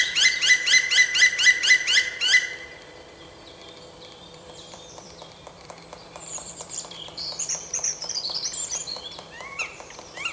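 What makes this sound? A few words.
black woodpecker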